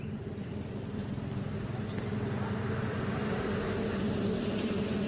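A steady low engine hum that swells a little toward the middle and eases off near the end, with a thin steady high whine above it.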